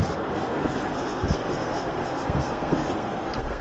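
Marker pen writing on a whiteboard: faint scratching in short strokes as a line of handwriting is put down.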